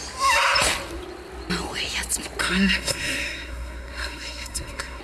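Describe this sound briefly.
A woman speaking softly, almost in a whisper, in the film's alien Na'vi language, in short breathy phrases over a faint low background.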